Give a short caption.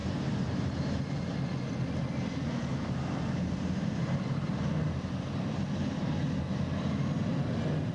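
A pack of dirt modified race cars running at speed on the track, their V8 engines making a loud, steady, continuous roar.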